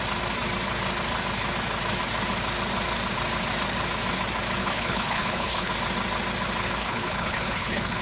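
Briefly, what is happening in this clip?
An engine running steadily at a constant speed, with an unchanging hum throughout.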